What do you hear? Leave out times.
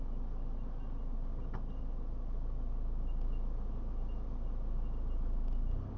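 Four-wheel-drive vehicle's engine and drivetrain working as it crawls along a dirt track, heard from inside the cabin.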